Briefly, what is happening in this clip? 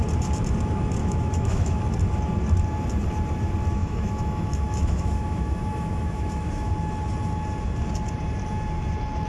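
Cabin noise of a Boeing 787-8 on its landing rollout, ground spoilers up.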